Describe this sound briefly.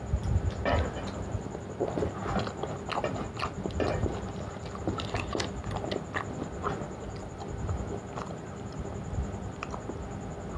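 Chewing and wet mouth smacks while eating soft luchi dipped in mutton curry by hand.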